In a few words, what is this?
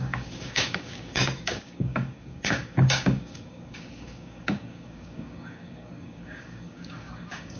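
water bottle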